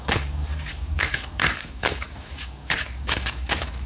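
A deck of tarot cards being shuffled by hand, a soft run of short card snaps and flicks coming about two or three times a second at an uneven pace.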